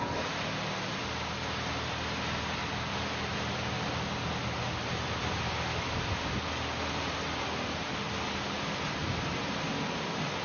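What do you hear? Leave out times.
Touchless automatic car wash machine spraying high-pressure water over a car.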